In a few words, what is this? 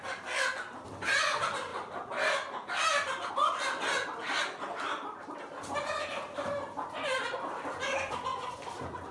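chicken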